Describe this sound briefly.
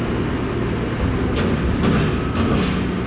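Supreme vertical feed mixer wagon running loaded with forage, its auger churning the feed with a steady low mechanical rumble.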